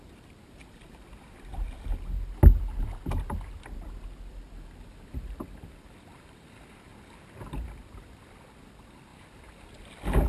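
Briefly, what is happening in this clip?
Kayak paddle strokes from the bow.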